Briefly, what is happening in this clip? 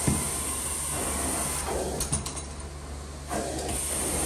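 Hydro-Force carpet extraction wand spraying and sucking hot water through the carpet in four long hissing strokes.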